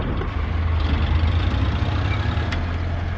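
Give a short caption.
An EMD WDP4 diesel locomotive's two-stroke engine runs with a deep steady drone. Its multi-note horn gives a short blast.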